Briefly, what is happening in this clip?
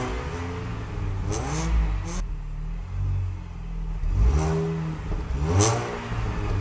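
A car engine revving again and again.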